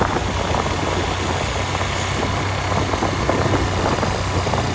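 A vehicle driving along a road: a steady low engine hum under an even rushing noise of tyres and air.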